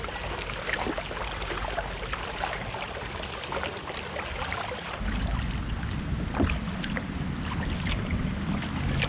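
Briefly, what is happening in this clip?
Kayak paddling: the paddle blade dips and splashes, water drips and laps at the hull, and small clicks and splashes are scattered throughout.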